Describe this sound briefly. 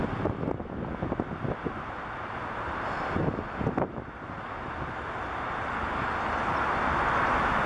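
Airbus A330-300's Rolls-Royce Trent 700 jet engines on landing approach.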